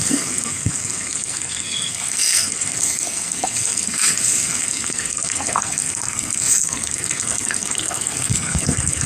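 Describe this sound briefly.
A shallow runnel of water trickling down a forest trail.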